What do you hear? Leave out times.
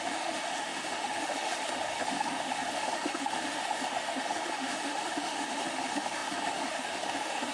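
Creek water running over a small rocky cascade: a steady rush of water.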